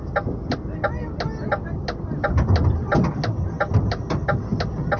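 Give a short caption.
Steady low engine rumble of a stationary lorry heard from the cab.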